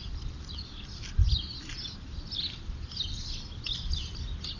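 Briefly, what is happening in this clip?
Small birds chirping in quick, irregular bursts throughout, over a low rumble with a few brief low thumps.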